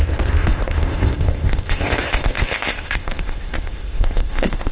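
Car crash heard from inside the car: a heavy, loud rumble with a rapid run of bangs, knocks and clattering as the dashcam is knocked loose and tumbles. It dies down near the end.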